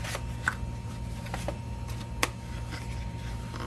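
Handling of a cardboard product box: scattered scrapes, rustles and light taps of cardboard as the box is taken apart, with one sharp tap about two and a half seconds in, over a steady low electrical hum.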